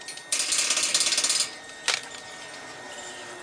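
Arc welder striking and holding an arc on the steel railing for about a second: a short tack weld, with the dense crackling sizzle of stick welding. A single sharp click follows about a second later.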